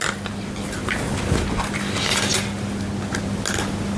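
Plastic cable ties being pulled tight through their locks by hand to tension the trunk: scattered small clicks and short zipping scrapes, with a sharper pair of clicks near the end.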